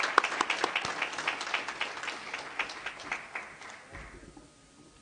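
Applause from the graduates and guests in a large hall, many hands clapping, tapering off and dying away about four seconds in. A faint steady tone remains after the clapping stops.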